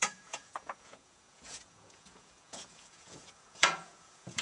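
Handling noise of long-handled deck scrub brushes being picked up and moved: a series of scattered knocks and clicks from the poles, with the loudest, briefly ringing knock just before the end.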